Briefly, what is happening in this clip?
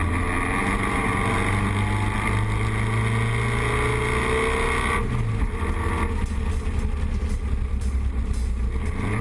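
Vintage sports racing car's engine under hard acceleration, heard from the open cockpit.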